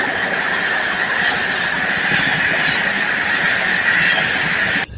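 Coaches of the Gatiman Express rolling past at speed: a steady rushing rumble with a steady high-pitched squeal over it. It cuts off abruptly near the end.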